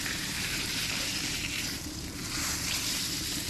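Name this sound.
frying fish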